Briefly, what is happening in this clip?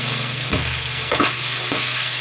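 Sliced button mushrooms and capsicum sizzling in oil in a non-stick kadai as they are stirred and tossed with a metal spatula, with sharp clicks each time the spatula knocks against the pan.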